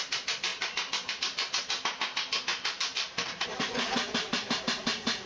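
A power tool knocking rapidly and evenly, about ten strikes a second, with a low hum pulsing in the same rhythm joining in a little past halfway.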